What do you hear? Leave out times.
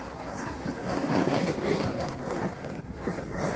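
Arrma Mojave RC truck with an X-Maxx brushless motor on 8S and 3.8-inch Pro-Line Trencher tyres driving hard on gravel: a rushing noise of tyres spinning and throwing gravel that surges up and down as it accelerates and slows.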